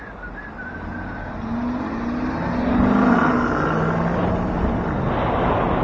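A motor vehicle on a city street growing louder as it approaches, its engine note swelling about one and a half to three and a half seconds in, over a building rumble of road and wind noise.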